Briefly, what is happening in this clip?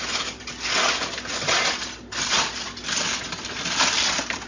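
Aluminium foil being torn open and crinkled by hand, a sealed foil pouch pulled apart in a series of rustling, crackling bursts.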